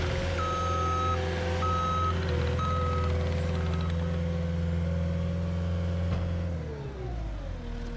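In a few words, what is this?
track loader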